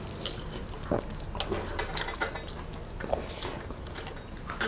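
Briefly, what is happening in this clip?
Two people eating rice and mashed vegetable dishes with their hands: chewing and mouth sounds, with fingers mixing rice on steel plates and scattered clicks and clinks of the metal dishes.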